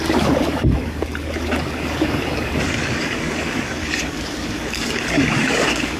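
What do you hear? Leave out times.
Kayak being paddled.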